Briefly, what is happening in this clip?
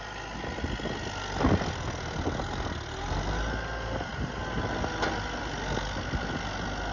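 Kubota M9540 tractor's diesel engine running as the tractor drives and works its front loader.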